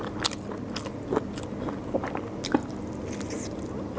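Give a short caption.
Close-miked eating sounds of mutton curry and rice eaten by hand: wet chewing and lip smacks, with fingers tearing meat from a mutton leg bone and squishing through rice. Many short sharp clicks and smacks come in quick irregular succession.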